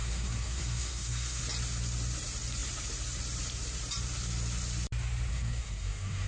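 Steady sizzling hiss of food cooking in a lidded wok over a wood-fired mud stove, with two short sharp crackles, the louder one about four seconds in. The sound drops out for an instant about five seconds in.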